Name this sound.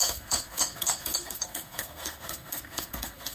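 flour sieve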